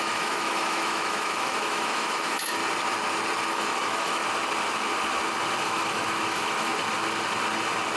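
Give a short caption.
Drill press motor running steadily while drilling holes in 3D-printed resin cams.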